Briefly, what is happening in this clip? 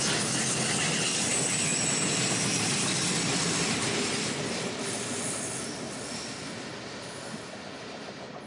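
Train cars rolling past on the rails with a steady rumble, wheel clicks over the rail joints and thin high-pitched wheel squeal.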